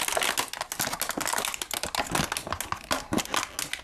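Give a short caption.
Thin plastic bag crinkling and rustling in dense, irregular crackles as it is worked off a loaf of risen bread dough by hand.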